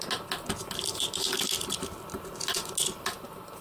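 Irregular small plastic clicks and creaks from the orange bandana piece of a Turtles of Grayskull Michelangelo action figure being twisted round on its head, a little stiff to turn. The clicks cluster about a second in and again near three seconds.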